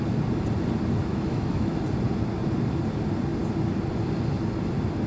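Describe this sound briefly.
Steady cabin noise inside a Boeing 767 airliner descending toward landing: engine and airflow noise with a steady low hum running through it.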